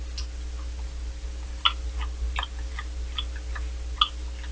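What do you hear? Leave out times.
Welsh corgi licking supplement gel off a table close to the microphone: faint, scattered wet clicks and lip smacks, a few of them sharper, over a steady low hum.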